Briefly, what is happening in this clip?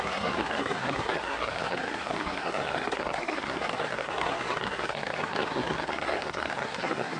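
Heavy, steady rain drumming on an open umbrella overhead and splashing on wet pavement.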